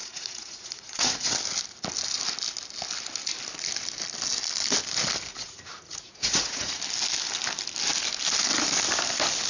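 Clear plastic shrink wrap crinkling and crackling as it is torn and peeled off a cardboard box, in uneven bursts, busiest in the second half.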